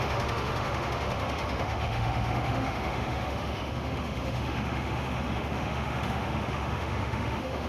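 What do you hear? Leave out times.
Hino truck's diesel engine running steadily at low speed.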